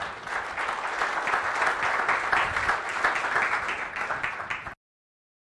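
Audience applauding, a steady dense clapping of many hands that cuts off suddenly about five seconds in.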